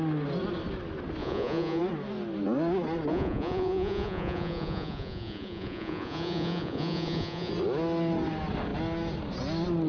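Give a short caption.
Cobra Jr 50cc two-stroke single-cylinder motocross minibike engine at racing throttle, heard from the rider's helmet, its pitch repeatedly climbing as it revs out and dropping as the throttle eases off.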